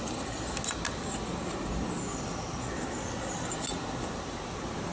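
A few faint clicks from small metal carburetor parts being handled as the float bowl is worked off a Briggs & Stratton carburetor: two close together about a second in, another about four seconds in.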